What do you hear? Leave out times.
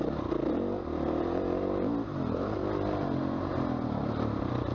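KTM 500 EXC enduro bike's single-cylinder four-stroke engine being ridden along tight dirt single track, its pitch rising and falling over and over as the throttle is opened and closed. Clatter and scraping come from the bike working over the rough ground.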